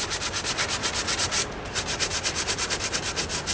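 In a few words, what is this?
sandpaper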